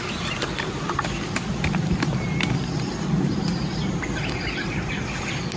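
Wood campfire crackling, with scattered sharp pops and snaps over a steady low background.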